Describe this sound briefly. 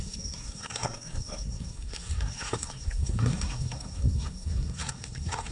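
Pond water sloshing and dripping as a net trap is hauled up beside a small boat, with many small knocks and taps of the net, its hoop and the catch against the hull.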